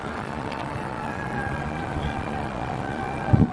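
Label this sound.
background noise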